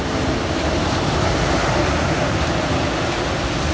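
Ocean surf breaking on a sandy beach: a steady rush of waves.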